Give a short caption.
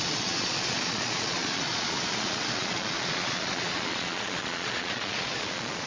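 Waterfall.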